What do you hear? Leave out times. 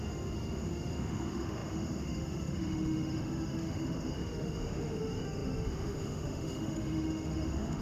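Night ambience of crickets chirping steadily in a continuous pulsing trill, over a low steady rumble.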